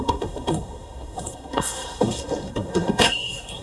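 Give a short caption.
Cooking gear being handled: scattered light clicks and knocks.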